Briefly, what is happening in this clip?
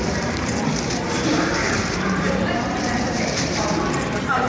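Indoor shopping-mall ambience: footsteps clicking on a tiled floor.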